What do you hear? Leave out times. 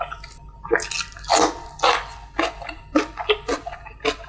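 Close-miked chewing of a handful of fried rice and butter chicken curry: irregular short mouth clicks and smacks throughout.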